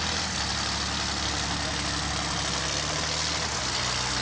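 Heavy off-road truck's engine running steadily as the truck works through deep mud, its note stepping a little lower near the end.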